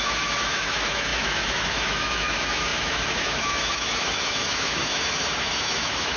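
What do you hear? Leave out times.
Sawmill band saws cutting logs and slabs of wood, a loud, steady sawing noise with machinery running underneath, changing character several times.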